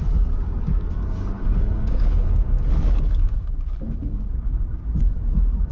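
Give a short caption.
Pickup truck running and rolling slowly over a rough, sandy dirt track, heard from inside the cab: a steady low engine and road rumble with a few knocks from the bumps.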